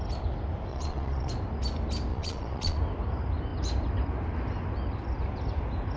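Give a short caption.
Small birds chirping over the steady rush of a flowing river.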